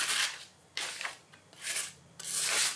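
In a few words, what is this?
knife cutting paper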